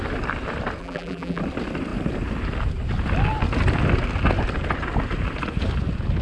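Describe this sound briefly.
Full-suspension mountain bike riding fast downhill on a dirt trail, with steady wind rush on the microphone and the tyres and frame rattling over the rough ground. A few sharper knocks stand out where the bike hits bumps.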